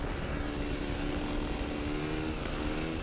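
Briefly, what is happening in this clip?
Dirt bike engine running steadily at highway speed, its pitch dipping and recovering briefly a few times, with heavy wind rush on the microphone.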